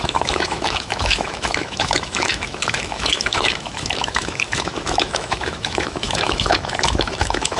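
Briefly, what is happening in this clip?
Two dogs eating a soupy mash of dried pollack, egg yolk and radish soup from wooden bowls, picked up close by a microphone.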